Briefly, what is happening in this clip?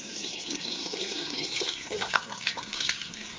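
Water running from a tap into a sink, with irregular splashing as a balloon is held under the stream.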